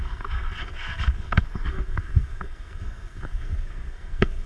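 Snowboard riding down through snow: a steady low rumble of the board sliding over the snow, mixed with wind on the camera, and scattered short knocks and clicks, the sharpest about four seconds in.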